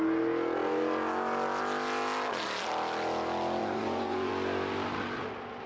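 McLaren M8E Can-Am car's 7.2-litre V8 accelerating hard, its note rising steadily. About two and a half seconds in the pitch drops abruptly as it shifts up a gear, then it climbs again.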